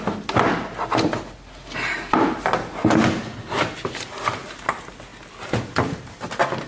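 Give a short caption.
A plastic air intake duct is twisted and pulled off a V8 engine, where it is stuck a little. The sound is a string of about ten irregular knocks and thumps with rubbing in between.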